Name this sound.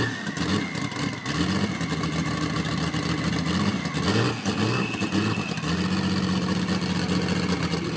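race car engine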